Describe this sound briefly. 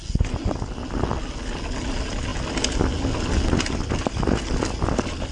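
Radon Swoop 170 full-suspension mountain bike ridden fast downhill on a dirt trail: tyres rolling over dirt and wind on the camera microphone, with frequent knocks and rattles from the bike over bumps.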